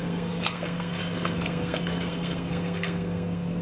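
Paper pages and tags of a handmade junk journal being turned and handled, giving a few soft rustles and light ticks, over a steady low hum.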